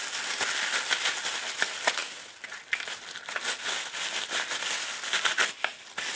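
Tissue paper crinkling and rustling as a wrapped item is unwrapped by hand, a busy run of crackles with brief lulls about two seconds in and again just after six.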